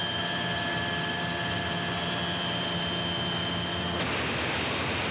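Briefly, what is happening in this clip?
Loud, steady turbine-like machinery running, a high whine over a low drone.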